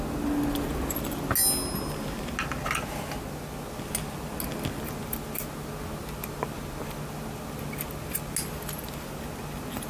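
Small metal clicks and taps from a steel padlock body being taken apart with a screwdriver to free its shackle spring. One sharp, ringing metallic clink comes about one and a half seconds in, then scattered light clicks.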